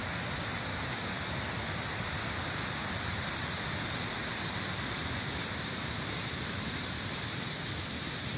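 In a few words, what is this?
stream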